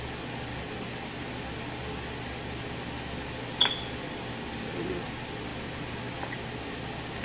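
Steady low hum of room background noise, with one short sharp click about three and a half seconds in.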